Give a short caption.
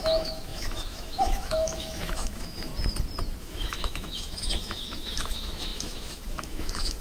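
Mountain forest birds singing.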